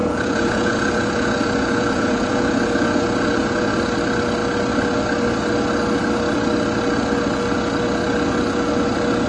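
Small engineer's lathe running under power with a steady whine, its cutter turning down a spinning poplar dowel.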